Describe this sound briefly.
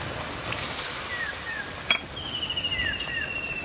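Prawn and taro-stem curry sizzling and bubbling in a kadai just after water has been added, a steady hiss with a few clicks from the stirring spatula.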